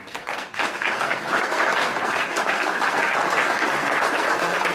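A roomful of people applauding: steady, dense clapping that breaks out suddenly at the start.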